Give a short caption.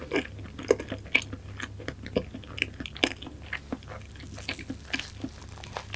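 Close-miked eating sounds of a person chewing mango cake with whipped cream: frequent short mouth clicks and smacks, over a faint steady low hum.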